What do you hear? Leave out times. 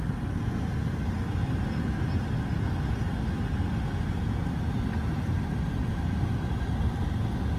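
Steady engine and air rumble inside the passenger cabin of a Boeing 757-200 airliner.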